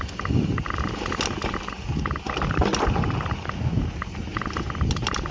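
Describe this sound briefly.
Mountain bike riding down a dirt trail: wind buffeting the microphone in uneven gusts over the noise of tyres on dirt, with frequent sharp rattles and clicks from the bike.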